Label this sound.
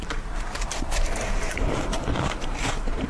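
ice eating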